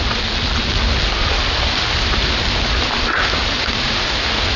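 Steady hiss of light rain, with two short sharp clicks about half a second apart a little past halfway, as the rubber-powered captive-bolt hammer is cocked and latches.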